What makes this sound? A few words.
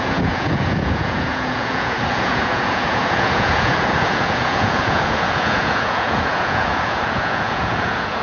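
vehicle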